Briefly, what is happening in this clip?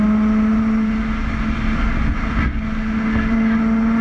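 A car engine held at high revs under hard acceleration on track. Its note climbs slowly through each gear and drops sharply at every upshift.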